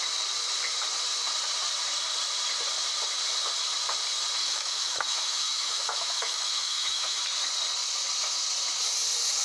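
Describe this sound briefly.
Large vertical band saw ripping a squared timber block lengthwise: the blade makes a steady, loud hissing rasp as it cuts through the wood.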